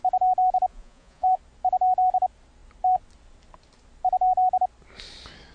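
Morse code sidetone from the CW Maestro DOS keyboard program, a single steady beep keyed at high speed. It sends question marks (dit dit dah dah dit dit), each after a single dah for the letter T, three question marks in all.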